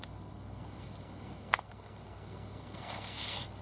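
Small metal parts clicking: two short sharp clicks about a second and a half apart, then a brief soft rustling scrape near the end, followed by another quick click or two, over a steady low hum.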